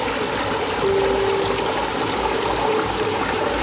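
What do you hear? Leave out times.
Shallow muddy stream water flowing steadily and swishing as a mesh scoop net is pushed through it.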